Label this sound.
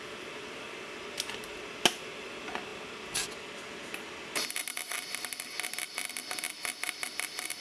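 welder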